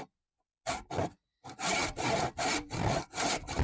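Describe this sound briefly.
Hand saw cutting a kerf into the top of a wooden hammer handle held in a bench vise, the slit that will take a wedge.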